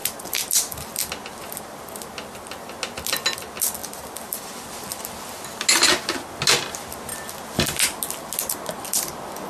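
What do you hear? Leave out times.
Kitchen handling sounds from cooking prep: scattered light taps, clicks and short scraping noises of utensils and ingredients being handled.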